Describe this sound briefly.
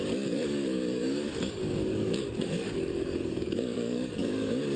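Dirt bike engine running under load on a trail.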